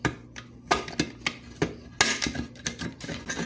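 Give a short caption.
Jilson hand shears cutting through the pressed sheet steel of an old Buddy L toy truck cab.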